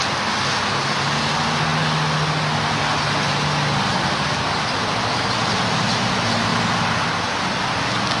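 Steady road traffic noise, with the low hum of a motor vehicle's engine swelling twice as vehicles pass.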